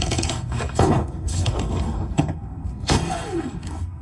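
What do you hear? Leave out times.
Soft-faced mallet knocking on an Allen key clamped in a cordless drill's chuck, trying to break loose a chuck that is stuck fast on its spindle. Several sharp knocks at uneven intervals.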